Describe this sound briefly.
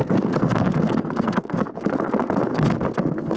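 Mountain bike clattering and rattling over rough, bumpy trail.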